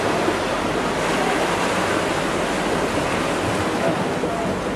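Steady rushing noise of wind and sea water, with no distinct events standing out.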